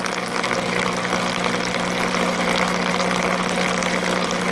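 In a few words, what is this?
water pump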